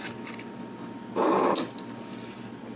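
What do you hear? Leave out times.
Close-up eating: a person biting and chewing pieces of fruit.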